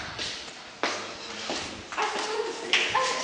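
Footsteps walking along a hard-floored corridor, a step roughly every half second, with a few sharper ones in the middle.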